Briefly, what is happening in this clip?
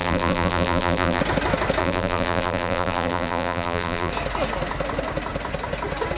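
Old tractor engine running close by with a rapid, even chugging beat.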